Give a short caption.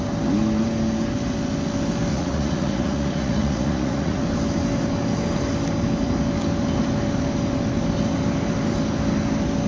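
RC model Zlin Z-50's engine idling steadily on the ground.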